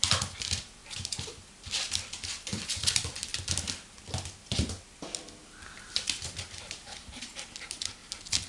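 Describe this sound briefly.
A black Labrador puppy and a Jack Russell terrier playing on a carpet.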